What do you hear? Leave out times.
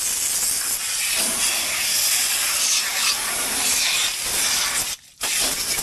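Garden hose pistol-grip spray nozzle jetting water into a side-by-side's frame channels to flush out mud: a loud, steady hiss of spray hitting the frame.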